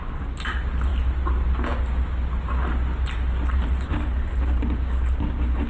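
Close-miked chewing of cireng, a chewy fried tapioca snack filled with shredded chicken: many small irregular mouth clicks and smacks, over a steady low hum.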